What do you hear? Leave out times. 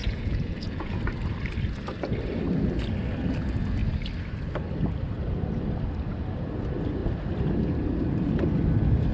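Wind buffeting the microphone on a drifting skiff: a steady, uneven low rumble. Faint scattered clicks from fishing tackle being handled.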